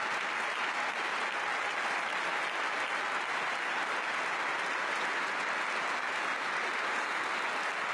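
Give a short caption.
Large audience applauding.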